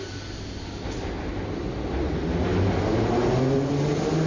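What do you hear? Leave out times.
Sokolniki retro metro train pulling away from a platform.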